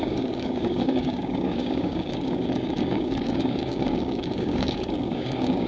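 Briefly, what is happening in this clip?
Road bicycle riding noise heard through a camera mounted on the bike: a steady rumble of tyres and drivetrain.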